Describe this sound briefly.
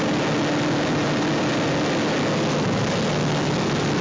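Gazelle light aircraft's engine and propeller running steadily in cruise, heard from inside the cabin as an even drone with a hiss of airflow.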